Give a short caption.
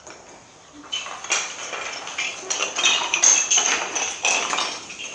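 Wooden yut sticks clattering and knocking on a parquet floor during a game of yunnori.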